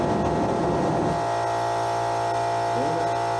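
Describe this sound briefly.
Small industrial micro burner firing while a handheld gas torch is held to it: a loud, steady rushing hiss with a whistling tone.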